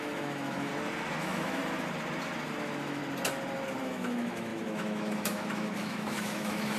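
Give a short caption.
Leyland National Mark 1 bus's diesel engine heard from inside the bus, its note rising and falling as the bus moves at low speed.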